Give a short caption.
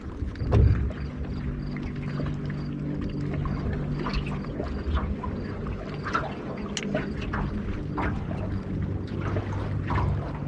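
Water lapping and trickling against the hull of a small fishing boat.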